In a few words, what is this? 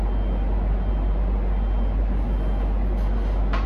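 background noise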